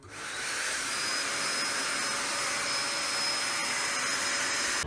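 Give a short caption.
Vacuum cleaner switched on.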